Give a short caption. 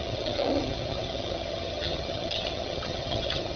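Computer keyboard keys clicking faintly in scattered, irregular keystrokes as a short line of code is typed.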